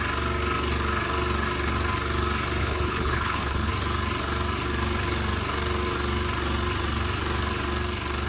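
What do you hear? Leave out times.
Electric scroll saw running steadily, its omnidirectional spiral blade cutting a curved S-shaped line through a 20 mm block of fir.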